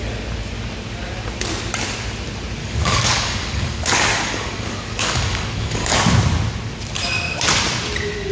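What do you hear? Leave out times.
A badminton rally.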